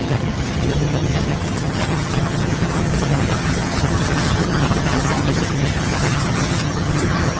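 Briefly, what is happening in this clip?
Tropical-cyclone wind and driving rain, a loud, continuous rush of noise with heavy wind buffeting on the microphone.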